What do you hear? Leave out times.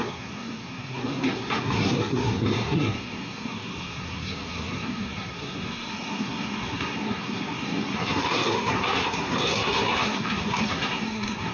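Volvo tracked hydraulic excavator's diesel engine running steadily, with several bursts of broken stone clattering and scraping as the bucket digs rock and dumps it into a steel tipper body.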